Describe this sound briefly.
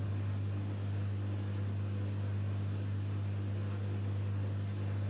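Electrolux EWF 16589 W front-loading washing machine running on a 60 °C cotton programme, giving a steady low hum that does not change.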